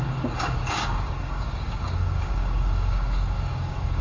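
A metal spoon clinking twice against a ceramic bowl, two quick clinks close together near the start, over a steady low hum.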